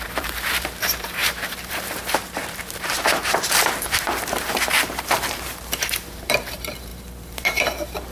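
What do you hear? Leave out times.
Irregular clicks, knocks and rustling as the aluminium tubes and plastic brackets of a sailboat dolly frame are moved about and a fabric sling is fitted into a bracket.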